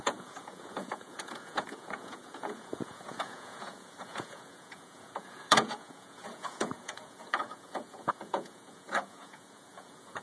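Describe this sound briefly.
Scattered light clicks and taps of a DDR memory stick and the computer's case being handled.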